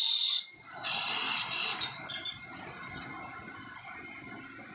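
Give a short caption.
Lathe spinning a silver lamp part while a long hand-held tool is pressed and scraped against it, with a steady high whine.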